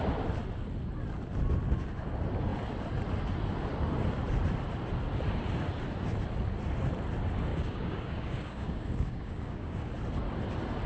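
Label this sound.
sea waves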